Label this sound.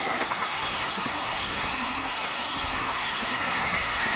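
freight train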